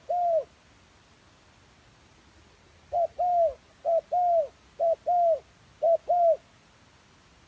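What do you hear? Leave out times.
Spotted dove cooing.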